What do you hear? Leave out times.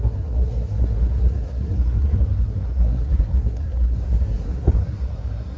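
Steady low rumble from inside a moving vehicle.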